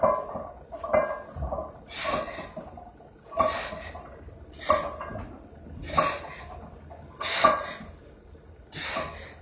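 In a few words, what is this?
breathing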